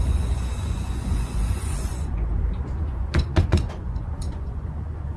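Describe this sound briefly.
Breath blown through a drinking straw to push wet ink across paper.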